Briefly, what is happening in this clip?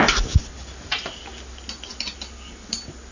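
Light clicks and knocks as drawer-slide hardware and screws are handled by hand.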